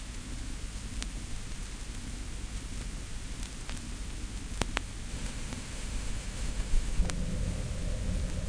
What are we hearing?
Side B End
End of side B of a brand new album. Signal recorded through line.
33rpm, album, crackle, LP, needle, noise, pop, record, surface-noise, turntable, vinyl